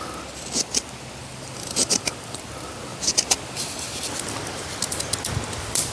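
Pocketknife whittling a small piece of wood: quiet, scattered short scraping cuts and clicks, with two sharper snaps near the end.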